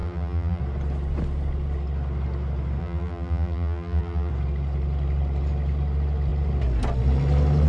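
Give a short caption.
Car engine running at speed with a steady low drone.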